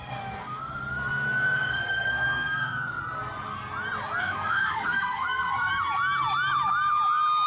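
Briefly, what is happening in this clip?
Several fire truck sirens wailing at once, their slow rising and falling tones overlapping, with fast yelping siren patterns breaking in a few times.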